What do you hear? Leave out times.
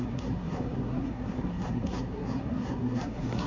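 Pencil lead sketching on paper: light, scattered scratchy strokes of drawn lines and an ellipse, over a steady low hum.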